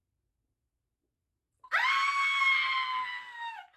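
A high-pitched scream held for about two seconds, starting about two seconds in and dipping slightly in pitch as it trails off near the end.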